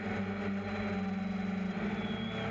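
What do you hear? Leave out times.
DJI Phantom quadcopter's four brushless motors and propellers humming loudly, heard through the GoPro mounted on its body. The pitch wavers a few times as the throttle changes while it manoeuvres.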